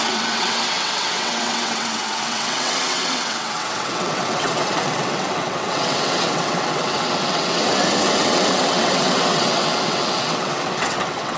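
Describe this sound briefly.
Sterling Acterra garbage truck with a Pak Mor rear-loader body at work: its diesel engine runs under hydraulic load as the cart tipper lifts and dumps a recycling cart and the packer cycles.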